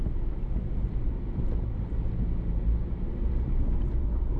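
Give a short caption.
Ford Bronco engine running steadily through slow off-road driving, with scattered knocks and clunks.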